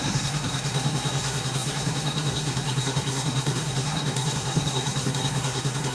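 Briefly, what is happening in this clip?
Usha Janome MC450E computerised embroidery machine running steadily as it stitches a design, the needle going with a fast, even rhythm.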